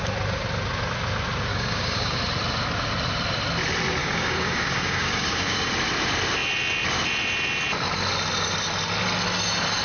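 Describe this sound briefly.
Vintage farm tractor engines running steadily as several tractors drive past one after another, dust rising from the dirt road. The engine note changes abruptly a few times as a different tractor comes into hearing.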